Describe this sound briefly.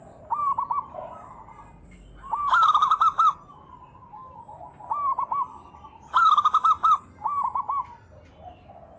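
Zebra dove (perkutut) cooing: quick runs of staccato coos.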